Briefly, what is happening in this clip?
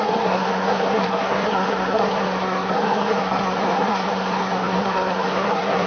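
Kubota ARN460 rice combine's diesel engine and harvesting machinery running steadily under load while cutting rice, heard from inside the cab: a constant loud drone with a steady low hum.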